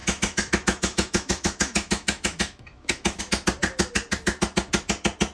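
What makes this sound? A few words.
hammer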